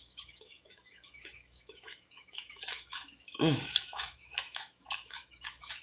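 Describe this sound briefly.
Close-up wet chewing and lip-smacking of someone eating hot-honey-glazed fried chicken, with scattered sticky clicks as the meat is pulled apart.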